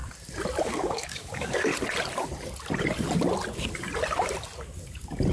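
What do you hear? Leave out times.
Paddling an inflatable kayak.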